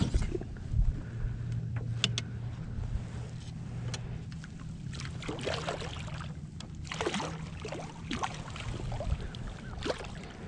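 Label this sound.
fishing gear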